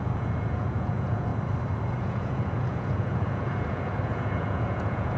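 BNSF GE ES44DC diesel locomotives leading a freight train, their engines giving a steady low drone as the train comes on.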